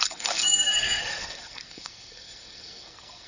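Hands splashing in the water at a keepnet, likely putting a caught crucian carp in, with a brief high ringing chime about half a second in. It then drops to a quiet, steady outdoor background.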